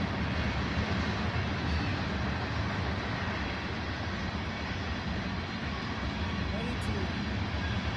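Union Pacific manifest freight train rolling past some way off: a steady low rumble.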